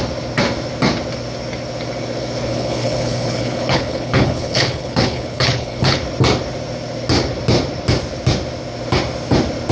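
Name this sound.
hammer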